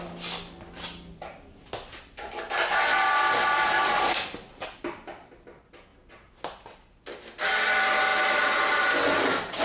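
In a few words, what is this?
cordless drill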